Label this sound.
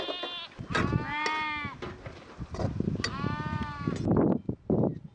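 sheep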